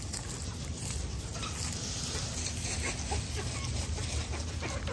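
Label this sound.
chicken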